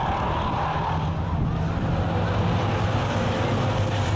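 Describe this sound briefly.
Hobby stock race cars running at racing speed around the oval, a steady mix of several engines from the field.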